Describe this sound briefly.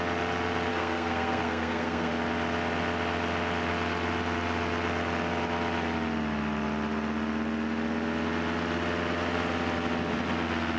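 Paramotor's Polini Thor 202 single-cylinder two-stroke engine and propeller running steadily in flight, the engine note dipping in pitch a few times as the throttle eases and picks up again.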